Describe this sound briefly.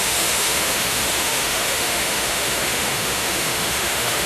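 Steady hiss of heavy rain falling.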